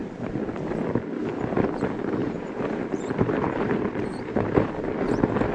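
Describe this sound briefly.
Fat bike tyres (26 x 5-inch Terrene Johnny 5s) crunching over crusty, icy freeze-thaw snow under a windblown cover: a steady, dense crackle of small snaps.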